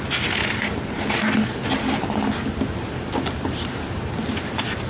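Paper pages of a thick photo book being turned and handled: soft rustling with scattered small clicks and one sharper tap about one and a half seconds in.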